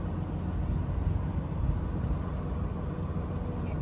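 Steady low running of the truck's 6.7 Cummins diesel engine while the Altec boom is worked by its hydraulics and moves.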